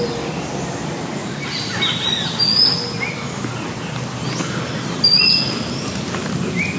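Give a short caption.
A bird singing outdoors.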